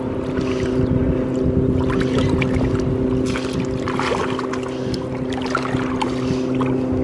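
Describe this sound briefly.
An engine runs steadily at an even pitch, with water splashing irregularly as a large sturgeon is held upright in shallow water.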